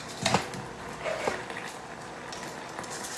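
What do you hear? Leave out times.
Thick barbecue sauce bubbling in a saucepan on a gas burner as it reduces to a paste.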